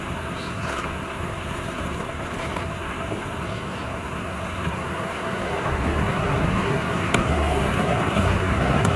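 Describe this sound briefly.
Safari vehicle's engine idling steadily.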